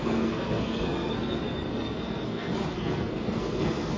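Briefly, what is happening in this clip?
Subway train running past the platform: a steady rumble of steel wheels on the rails.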